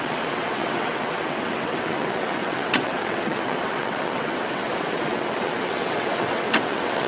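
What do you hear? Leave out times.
Heavy storm waves breaking against a cement seawall and boulders: a steady, unbroken rush of surf.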